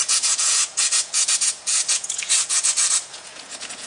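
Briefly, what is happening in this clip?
Aerosol can of Break-Free CLP spraying lubricant onto small revolver screws, hissing in quick short spurts that come in three runs with brief pauses between.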